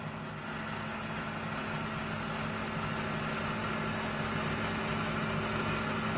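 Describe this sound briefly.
Milling machine spindle running.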